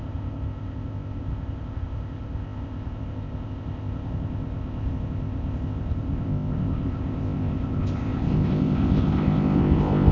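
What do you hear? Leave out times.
Diesel-electric locomotive hauling a train of tank wagons as it approaches.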